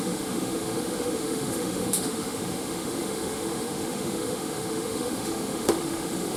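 Steady fume hood exhaust fan noise. About six seconds in, a single light click as a glass Erlenmeyer flask is set down on the plastic housing of a UV lamp.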